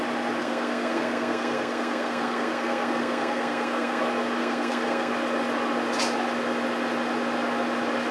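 A steady, unchanging hum over constant hiss, with no voices. One brief faint sharp sound comes about six seconds in.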